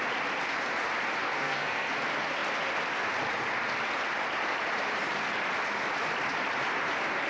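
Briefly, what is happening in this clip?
Audience applauding, steady and unbroken.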